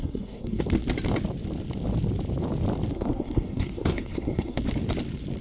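Mountain bike riding fast over a rough dirt forest trail: a steady rumble of tyres on dirt, with sharp rattles and knocks as it goes over bumps, the loudest about a second in and about four seconds in.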